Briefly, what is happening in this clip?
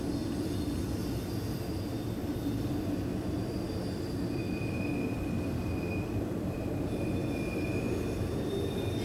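CSX intermodal freight train's double-stack well cars rolling past at steady speed, a continuous rumble of steel wheels on rail.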